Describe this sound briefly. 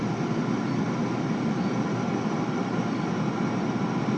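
Pneumatic ICP nebulizer running as it aspirates and sprays its aerosol: a steady rushing hiss of gas flow, with faint steady high whining tones over it.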